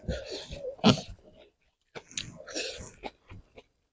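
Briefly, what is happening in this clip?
Close-miked chewing of food, with wet mouth clicks in two runs and a short pause between them.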